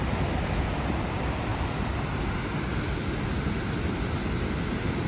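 Steady rushing noise of Snoqualmie Falls, a 268-foot waterfall, with no change or break.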